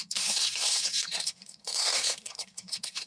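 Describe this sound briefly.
A trading-card pack's wrapper being torn open and crinkled.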